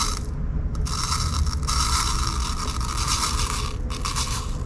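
Scraping and rustling of dry yeast being scooped into a small cup for weighing: a steady scratchy sound broken by short pauses about half a second in and again near four seconds.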